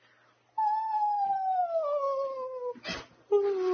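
A woman yawning aloud: a long drawn-out vocal tone sliding steadily down in pitch for about two seconds, a short noisy breath, then a second, lower yawning tone that also falls.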